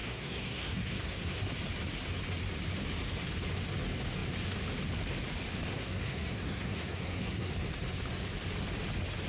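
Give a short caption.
Steady rush of heavy rain and water on a moving car, heard from inside the cabin while driving along a flooded road.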